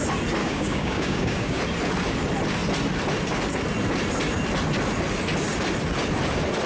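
Railway passenger car rolling along the track at speed, a loud steady rumble and rattle of wheels on rail with faint clicks, heard from aboard the train.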